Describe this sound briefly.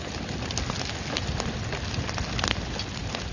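Steady rain falling, with many sharp individual drop hits.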